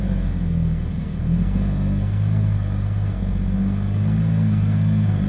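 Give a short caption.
Heavy diesel dump-truck engines working under load.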